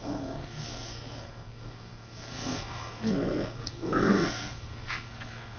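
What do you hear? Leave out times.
Two standard poodle puppies play-wrestling, growling in several short bursts.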